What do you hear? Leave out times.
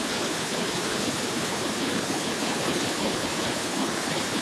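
River water rushing and churning over rocks in a cascade: a steady, even whitewater rush.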